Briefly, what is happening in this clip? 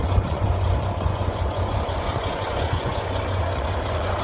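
SAME Drago tractor's air-cooled diesel engine running at low revs as the tractor is driven slowly.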